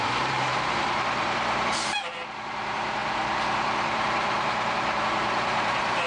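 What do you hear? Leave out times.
Diesel engine of a 1983 Peterbilt 348 heavy truck running steadily as the truck moves slowly.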